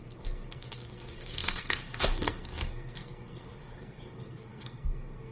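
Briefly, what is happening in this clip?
Trading cards and their foil pack wrappers being handled: crinkling, rustling and light taps in short scattered bursts, over a faint steady low hum.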